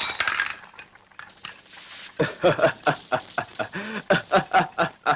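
A glass bottle or glass smashing with a sudden crash and ringing clinks. Then a run of short, rhythmic vocal bursts about four a second.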